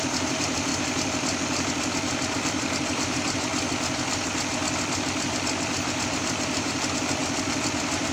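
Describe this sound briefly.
Sawmill engine running steadily, holding the same pitch and level throughout.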